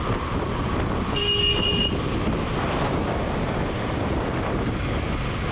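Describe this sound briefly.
Steady road and wind noise of a Royal Enfield motorcycle riding along the highway.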